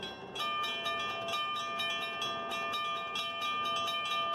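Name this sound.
crossing bell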